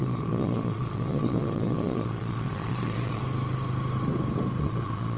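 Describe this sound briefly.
Motorcycle engine running steadily while riding, with a strong low hum and road noise.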